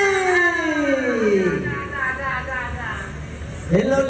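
A performer's long sung call through the stage loudspeakers, its pitch sliding steadily down over about two seconds until it fades, followed by weaker shifting vocal tones and a new call swooping up just before the end.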